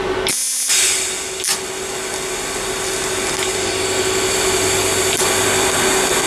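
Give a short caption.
Arc welding on steel.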